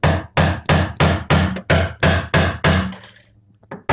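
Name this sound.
hammer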